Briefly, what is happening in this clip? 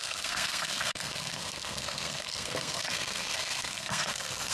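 Garlic chive pancake (buchujeon) sizzling as it fries in oil in a nonstick pan.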